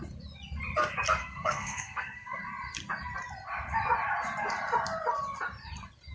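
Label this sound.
chicken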